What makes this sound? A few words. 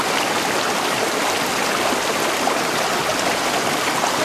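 stream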